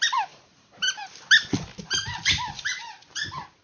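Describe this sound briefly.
Squeaker in a plush squirrel toy squeaking over and over in quick runs as a black Labrador puppy chews it, with a few short pauses and the odd thud.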